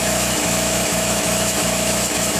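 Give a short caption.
The 1959 Fiat 500's 479 cc air-cooled two-cylinder engine runs rough on its first start after a rebuild.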